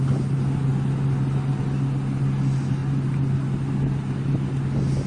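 Deutz-Fahr Topliner 4065 HTS combine harvester running steadily while cutting spring barley: an even drone with one strong low hum.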